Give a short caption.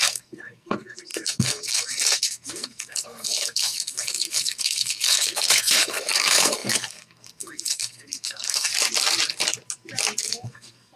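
Plastic wrapping on a trading-card box and pack being torn and crinkled open, in irregular bursts of rustling with short pauses and a few sharp clicks.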